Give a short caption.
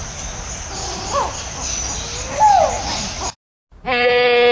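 Goats bleating.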